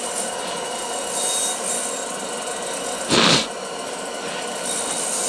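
Steady hiss of a portable propane heater burning inside an ice-fishing tent, broken by one short, loud noise about three seconds in.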